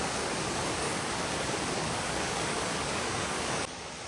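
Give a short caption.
Steady rush of a waterfall and of stream water pouring over rocks.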